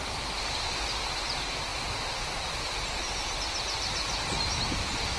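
Steady outdoor background hiss of open countryside, with a brief faint bird trill of quick high chirps a little over halfway through.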